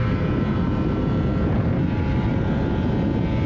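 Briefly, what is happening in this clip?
Yamaha R1 inline-four sportbike engine under hard track riding: its pitch climbs and drops back again and again as it revs out and shifts through the gears, with longer falling sweeps as it slows for corners. Heavy wind rush on the bike-mounted camera runs underneath.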